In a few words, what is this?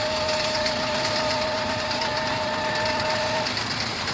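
train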